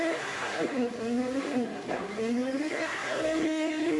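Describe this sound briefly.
Suzuki GSX-R 750's inline-four engine, breathing through an M4 shorty slip-on and cat-delete pipe, running under load on a dyno.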